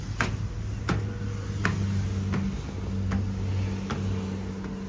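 Footsteps at a steady walking pace, about one every three-quarters of a second, over a steady low hum.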